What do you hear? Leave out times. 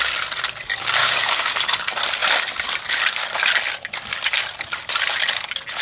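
Hollow plastic toy fruits and vegetables clattering and rattling against one another as the heap is shuffled around, a dense run of small plastic knocks with a few brief pauses.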